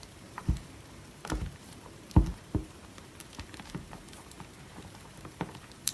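Silicone spatula stirring thick slime in a glass bowl: faint, scattered soft squishes and light taps, the loudest about two seconds in.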